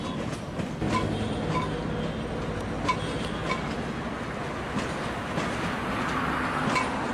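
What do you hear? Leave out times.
Passenger trains running on the rails.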